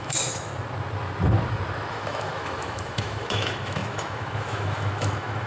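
A few faint clicks and a soft knock of metal hand tools being handled, over a low steady hum.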